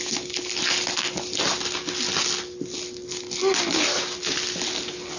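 Plastic shrink-wrap being pulled and crumpled off a laptop box: a run of irregular crinkling and tearing rustles that thins out after about three seconds.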